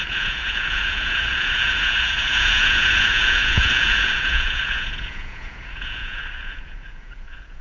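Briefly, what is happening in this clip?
Wind rushing over the camera microphone during a fast bicycle descent, with low road rumble.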